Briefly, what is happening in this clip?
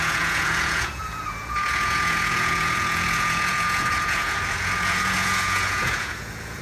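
Car transporter's hydraulic lift platform lowering a Porsche 911 GT3.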